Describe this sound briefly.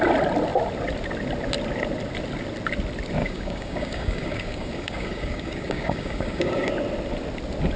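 Muffled water swirling and gurgling, heard through a camera held underwater while snorkeling, with scattered faint clicks.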